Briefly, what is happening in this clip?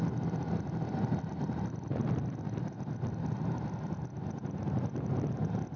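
Motorcycle engine running at a steady cruising pitch while being ridden uphill, heard under heavy rushing wind noise on the handlebar-mounted microphone.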